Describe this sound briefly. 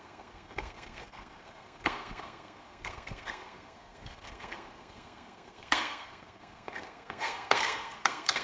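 Chef's knife chopping leeks on a plastic cutting board. The quick blade strikes come in runs with short pauses.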